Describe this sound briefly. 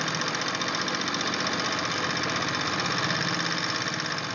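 Electric sewing machine running steadily, stitching machine embroidery through cotton fabric held in a wooden hoop.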